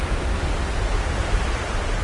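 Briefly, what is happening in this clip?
Ocean surf.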